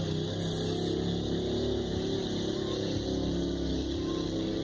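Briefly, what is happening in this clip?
Mud-racing pickup truck's small-block 350 V8 running hard at full throttle through the mud pit. It holds high revs, with the pitch dipping and wavering as the truck pulls through the mud.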